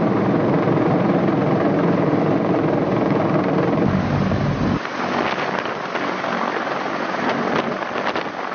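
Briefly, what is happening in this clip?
Marine Corps CH-53E Super Stallion heavy-lift helicopter, its rotor and turbine engines running loud and continuous.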